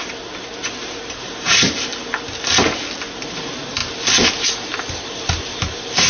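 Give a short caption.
Chef's knife chopping through an onion onto a thin plastic cutting mat.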